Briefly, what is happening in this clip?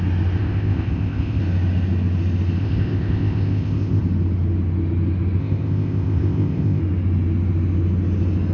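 A parked vehicle's engine idling, a steady low hum heard from inside the cabin, with a light hiss of rain on the roof and windshield.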